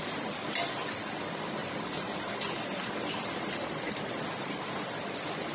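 Minced meat (keema) simmering in its own watery juices in a frying pan, a steady bubbling hiss as the water cooks off, with one sharp pop about half a second in.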